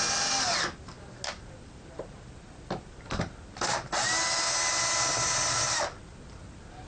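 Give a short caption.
Compact DeWalt cordless drill driving screws.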